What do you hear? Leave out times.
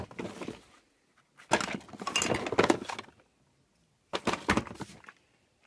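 Rummaging through a plastic storage tote full of boxes and gear, with items shifted, knocked and clattering in irregular bursts separated by abrupt silent gaps.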